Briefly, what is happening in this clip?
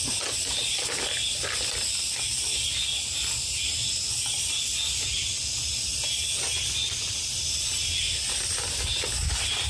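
Steady high chirring of insects.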